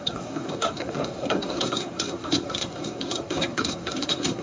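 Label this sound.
printer knob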